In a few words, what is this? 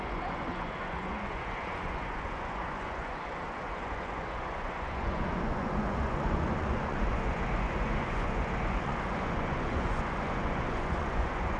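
traffic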